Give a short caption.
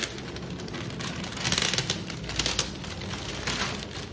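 A plastic courier satchel being slit with a box cutter and pulled apart by hand.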